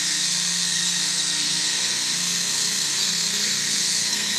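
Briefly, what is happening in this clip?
Compressed air hissing steadily through a red air hose into a finned aluminium air-driven device on a drum, with a faint squealing whine. It starts suddenly as the hose is connected and stays steady.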